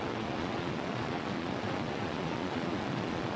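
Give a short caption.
Waterfall: water rushing and splashing down over rocks in a steady, unbroken rush.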